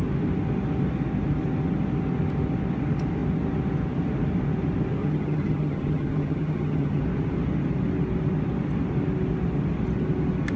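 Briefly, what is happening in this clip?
Steady cabin noise of an Airbus A320 in flight, heard from a window seat by the wing: a constant low rush of engines and airflow, with a faint steady hum running through it.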